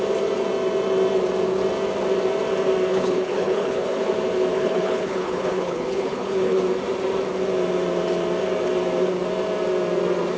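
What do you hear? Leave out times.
Honeybee colony humming, heard from inside the hive: a steady drone of several held pitches, with a higher tone that comes and goes.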